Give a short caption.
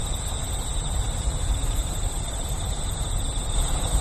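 Insects trilling at night, a continuous steady high-pitched chirring, over a steady low rumble.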